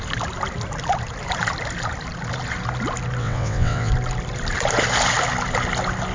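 Water splashing and sloshing as a dense crowd of catfish churns at the surface, with many small splashes and a louder splash about four and a half seconds in.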